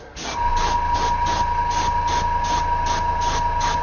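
Airbrush spraying white primer, a hiss that pulses about three times a second. About half a second in, a steady low hum with a faint steady tone starts underneath it.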